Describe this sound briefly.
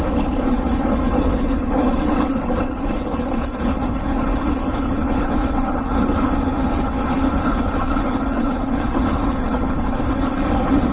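JR West 221 series electric train running steadily between stations: a continuous mix of wheel-on-rail noise and traction-motor hum, heard from on board.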